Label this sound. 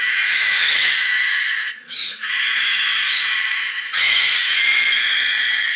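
parrot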